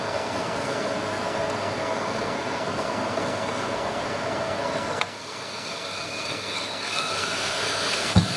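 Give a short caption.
Cordless drill drilling down through foam into the wooden bed of a CNC table.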